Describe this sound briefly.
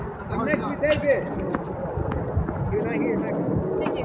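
Tennis balls struck by rackets and bouncing on a hard court during a doubles rally: sharp pops at irregular intervals, with players' voices calling and talking over them.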